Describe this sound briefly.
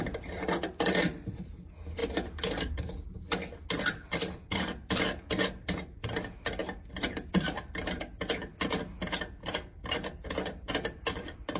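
Metal fittings of a pop-up waste coupling being handled under a washbasin: scattered clinks and knocks.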